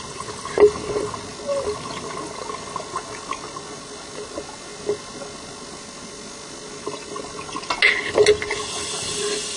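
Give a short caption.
Scuba diver's breathing gear heard underwater.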